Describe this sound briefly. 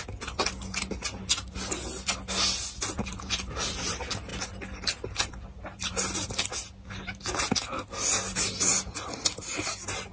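Close-miked mukbang eating sounds: wet chewing and lip-smacking on stewed pork ribs, glass noodles and rice, a dense run of quick irregular clicks with short noisy slurps and breaths in between.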